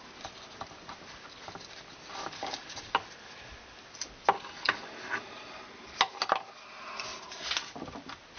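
Light, irregular metallic clicks and taps from small parts inside the open gearbox of an Olympic GVO13 spinning reel as they are handled and fitted, with a few sharper clicks in the middle.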